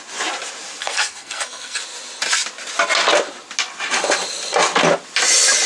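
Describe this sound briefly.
Hard plastic parts of a Truma Therme water heater being handled and fitted together: irregular knocks, clicks and rattles as the outer casing cover is put back on over the tank.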